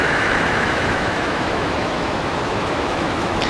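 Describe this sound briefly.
Mountain river rushing over a rocky, cobbled bed: a steady, even wash of water noise.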